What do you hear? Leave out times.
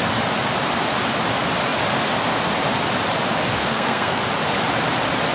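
River water flowing over rocks and through small rapids: a steady, even rush of water.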